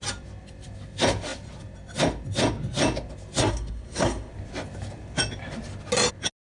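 Chef's knife slicing through a white onion on a plastic cutting board: a light scraping of the blade through the layers, with about eight sharp knocks as the blade hits the board, at an uneven pace.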